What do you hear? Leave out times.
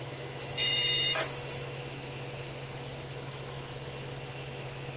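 Old Packard Bell 386 PC booting: a steady hum from the running machine.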